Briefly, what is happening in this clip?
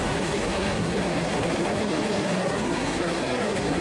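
Freight train's covered hopper and tank cars rolling past close by: a steady, loud rumble of steel wheels on the rails.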